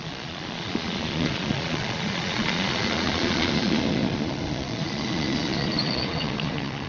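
Electric multiple unit running along the platform close by: a steady rumble and rush of wheels on the rails that grows louder, with a faint high squeal about halfway through. A sudden burst of noise comes at the very end.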